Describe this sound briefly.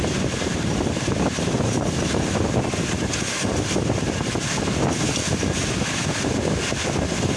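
Passenger train running along the track: a steady, loud rumble and rattle of wheels and carriages on the rails.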